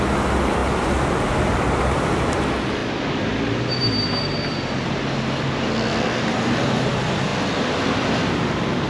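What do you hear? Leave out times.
Steady city traffic noise from passing cars and vans in an open urban square.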